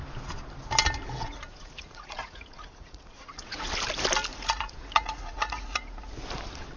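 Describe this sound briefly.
Water trickling and splashing as a small metal cup is dipped into a shallow stream to scoop water.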